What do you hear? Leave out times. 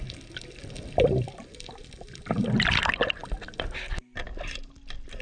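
Water sloshing and gurgling in irregular surges.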